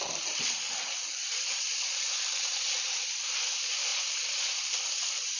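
Fried rice with mussels sizzling steadily in a hot nonstick wok while a spatula stirs and breaks up the rice.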